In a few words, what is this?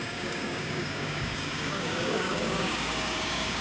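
voices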